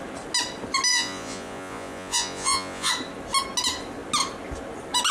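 Squeaky dog toy squeaking over and over as a West Highland White Terrier puppy chews it: about ten short, high squeaks at irregular intervals.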